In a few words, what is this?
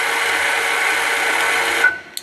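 linear actuator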